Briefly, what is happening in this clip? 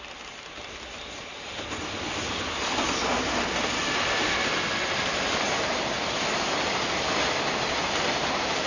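JR Freight EF210 electric locomotive hauling a long container freight train past.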